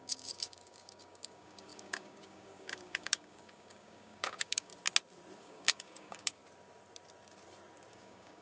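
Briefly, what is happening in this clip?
Irregular clicks and taps of a reassembled HP Envy x360 laptop being handled and turned over on a workbench, coming in small clusters.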